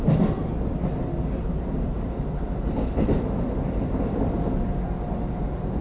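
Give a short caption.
Running sound inside a motor car of a Shinkeisei Series 8900 electric train with Mitsubishi IGBT-VVVF traction control, on the move between stations.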